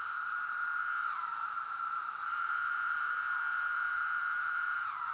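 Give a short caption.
Chorus of 17-year periodical cicadas (Brood II) droning loudly and steadily at one high pitch. A few times individual calls end in a downward slur. These are males calling to attract mates.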